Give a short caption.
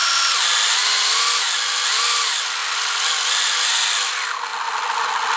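Electric RC car motor spinning the 3D-printed plastic gears, driveshaft and differentials of a truggy chassis on a bench test: a loud mechanical whirring grind.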